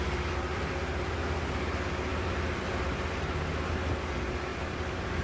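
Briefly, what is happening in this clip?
A tractor's diesel engine running steadily at a constant speed, heard close up from the driver's seat, working a rotary hay tedder.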